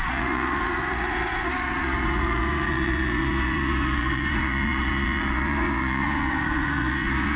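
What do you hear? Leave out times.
Yamaha R6 600 cc inline-four racing engine at high revs, heard from the bike itself.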